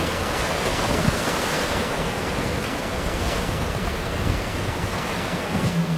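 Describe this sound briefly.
Outboard engines of a center-console boat running at speed through choppy waves, under wind noise on the microphone and the hiss of spray.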